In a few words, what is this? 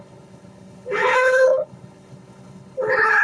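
kitten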